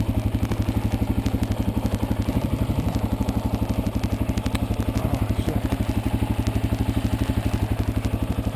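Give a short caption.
Dirt bike engine idling with a steady, even pulse.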